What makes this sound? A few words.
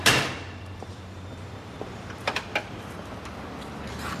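car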